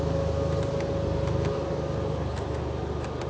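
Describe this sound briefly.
Garden-scale LGB model train's coaches rolling past on a curve of track, with a steady hum over a low rumble and scattered clicks from the wheels over the rail joints.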